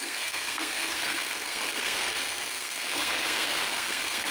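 Chopped tomatoes with salt sizzling in hot oil in a nonstick kadhai while a spatula stirs them, with a few light taps of the spatula against the pan. The sizzle swells a little about three seconds in.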